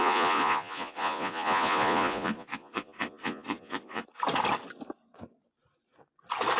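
A hand slapping and churning shallow water in quick splashing strokes, several a second, stopping about five seconds in and starting again near the end. The water is stirred to draw the fish together.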